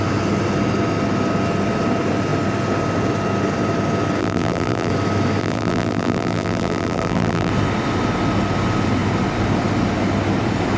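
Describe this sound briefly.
Military helicopter turbine engines and rotors running on the flight line: a steady turbine whine over rotor and exhaust noise.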